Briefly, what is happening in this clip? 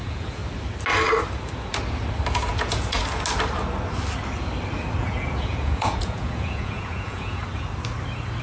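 Metal paint can, lid and opener being handled on a table.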